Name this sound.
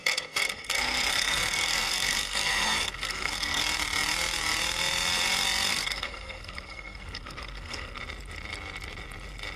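car engine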